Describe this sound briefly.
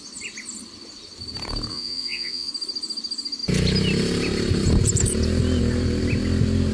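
Short bird chirps and calls over a steady, high-pitched insect trill.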